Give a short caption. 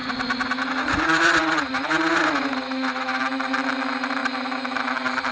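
Walkera Furious 320 quadcopter's brushless motors and propellers whining as it takes off and flies low.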